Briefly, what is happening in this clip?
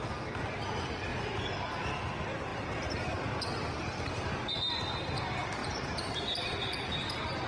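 Basketball game heard on the court: a ball bouncing on the floor, sneakers squeaking briefly several times, and players' voices echoing in a large hall.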